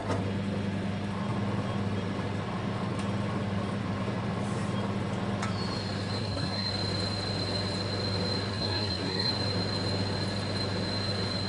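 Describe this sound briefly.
Warco WMT800 lathe-mill combo starting up and running with a steady motor hum while a boring tool opens out the bore of an aluminium end plate.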